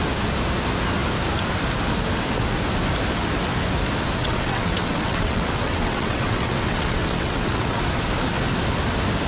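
Steady rush of flowing water, a loud, even hiss with no change in level.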